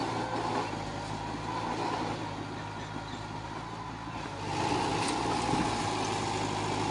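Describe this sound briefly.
Komatsu D31 bulldozer's diesel engine running steadily as it pushes soil.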